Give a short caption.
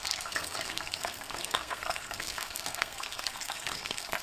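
Battered tempura deep-frying in hot oil.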